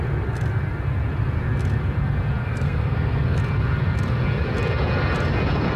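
Avro RJ100's four Honeywell LF507 turbofans at takeoff power as the jet rolls down the runway and lifts off: a steady, deep jet noise that grows gradually louder toward the end.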